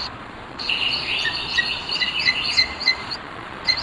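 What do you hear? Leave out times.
Wild birds singing.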